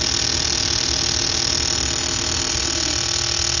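Injector flushing stand running with the Lexus LX 570's fuel injectors pulsing cleaning fluid into graduated cylinders: a steady mechanical hiss and buzz, near the end of the flushing cycle.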